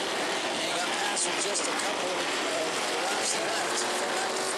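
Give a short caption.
E-Mod race cars running around a short oval at racing speed, several engines at once, their pitch rising and falling as the cars go through the corners and pass by.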